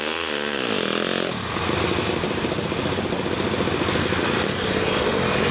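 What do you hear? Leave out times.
Honda Monkey Z50 mini bike with a 178cc Takegawa four-valve single-cylinder engine, heard from a following car: the engine's pitch dips and climbs as the bike slows and accelerates.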